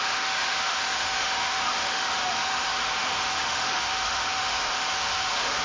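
Electric 70 mm ducted fan of a handheld air umbrella running at full power: a steady loud rushing blast with a constant whine.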